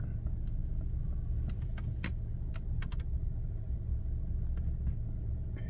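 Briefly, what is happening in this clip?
Car engine idling, heard from inside the cabin as a steady low hum, with a few light clicks scattered through it.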